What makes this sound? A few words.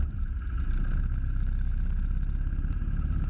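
ATV engine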